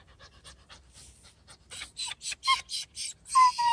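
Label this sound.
dog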